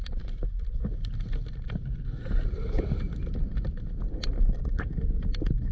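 Underwater sound through a camera housing: a steady low rumble of moving water with many scattered sharp clicks.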